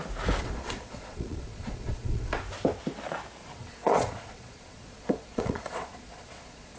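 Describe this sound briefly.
Books being set down, tapped and pushed into line on a bookcase shelf.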